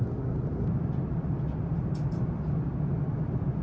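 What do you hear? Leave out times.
Steady cabin noise of an Airbus A330-900neo in flight, a low drone of engines and rushing air.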